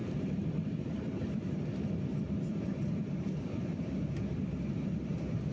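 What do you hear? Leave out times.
Steady, even cabin drone of an Embraer E195-E2 airliner in flight, heard from a window seat beside the wing: airflow and its Pratt & Whitney PW1900G geared turbofan engines.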